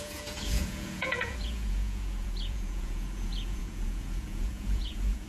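BMW N52 straight-six cranking and firing up about half a second in, then settling into a steady idle near 1000 rpm. The owner is chasing a rough idle on this engine.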